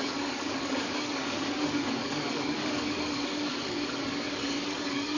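Electric blender running steadily, blending a frozen mudslide cocktail: a constant low hum under loud noise.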